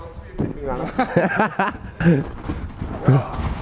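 Men's voices talking and calling out in a large hall.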